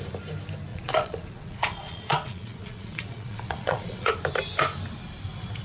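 Sharp hard-plastic clicks and knocks, about six spread over several seconds, as the motor lid of a rechargeable electric mini chopper is handled and seated onto its plastic jar of dried red chillies. A low steady hum runs underneath. The chopper's motor is not yet running.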